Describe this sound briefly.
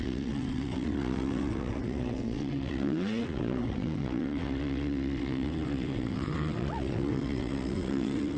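Husqvarna motocross bike's engine revving up and down under the rider's throttle as it accelerates and shifts.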